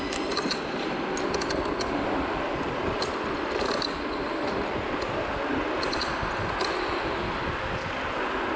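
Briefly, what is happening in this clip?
Zero 10x electric scooter rolling fast over city pavement: a steady road and tyre rumble with wind buffeting the microphone, broken by irregular sharp clicks and rattles.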